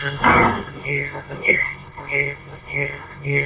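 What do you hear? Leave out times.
Night ambience by a river.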